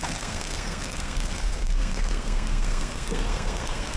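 Steady crackling hiss from a fire-heated cauldron of diced pork fat beginning to render for čvarci, with salt sprinkled over the fat by hand.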